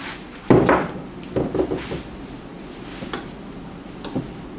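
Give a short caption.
Clear acrylic panels knocking and clacking against each other as they are fitted together into a box.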